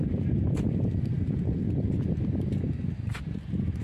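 Wind buffeting a phone's microphone: a steady low rumble, with a couple of brief clicks from the phone being handled.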